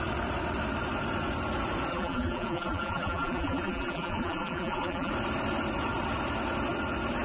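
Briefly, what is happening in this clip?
JCB 3CX Sitemaster Eco backhoe loader's diesel engine idling steadily, with a few faint knocks along the way.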